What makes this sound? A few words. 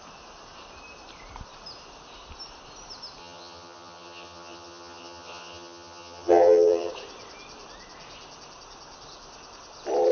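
pigeon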